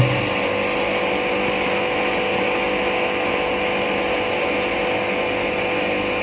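Low, steady electric hum of an aquarium air pump driving the air stone. A single short low thump comes just after the start.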